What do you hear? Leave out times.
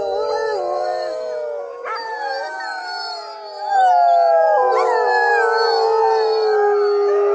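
Husky-type sled dog in harness howling: long drawn-out howls that slide downward in pitch, with several voices overlapping as other dogs howl along.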